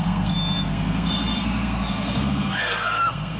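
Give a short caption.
Heavy diesel dump truck engine running hard and revving under load, its exhaust loud.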